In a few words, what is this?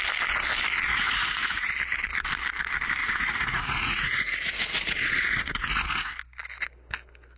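velcro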